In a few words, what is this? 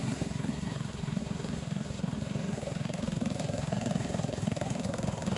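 loader engine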